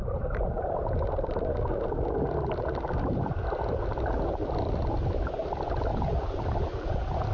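Underwater sound picked up by a camera submerged in shallow sea water: a muffled, steady rush and gurgle of moving water, with scattered small clicks.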